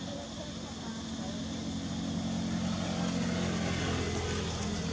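A motor vehicle engine runs as a steady drone, growing louder from about two seconds in and peaking near the end.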